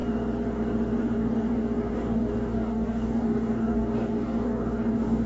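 A steady low hum, room tone, with no other sound standing out.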